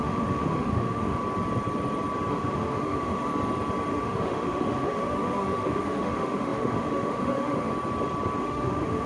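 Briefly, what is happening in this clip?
Steady machinery noise: a constant drone with a high, unchanging whine.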